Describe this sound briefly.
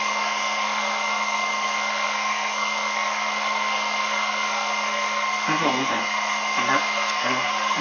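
BGA rework station's hot-air heater blower and fans running steadily: a continuous hum with several held tones while the heaters follow an automatic reflow profile.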